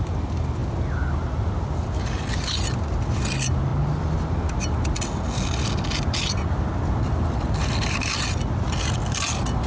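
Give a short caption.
Small steel mason's pointing tool scraping wet mortar into a brick joint, in short irregular strokes of metal on mortar and brick.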